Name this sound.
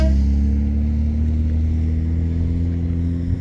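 vehicle engine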